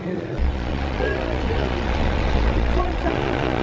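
Boat engine running steadily with a low-pitched drone that starts about half a second in, with voices in the background.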